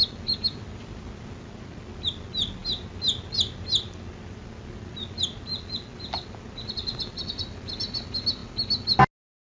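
Baby chick peeping: faint, quick high peeps in short runs, some sliding downward in pitch, stopping suddenly near the end.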